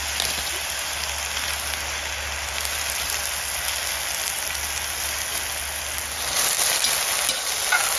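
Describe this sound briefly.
Pork, okra and vegetables sizzling in a cast-iron pot over a campfire, with a metal spoon scraping and clicking against the pot as the food is stirred.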